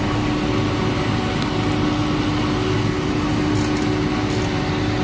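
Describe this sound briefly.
Krone Big X 650 forage harvester running steadily as its X-Disc header cuts standing cereal, a loud even machine noise with a steady hum.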